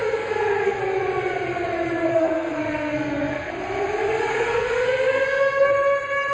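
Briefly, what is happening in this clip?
Civil defence sirens sounding for the moment of silence.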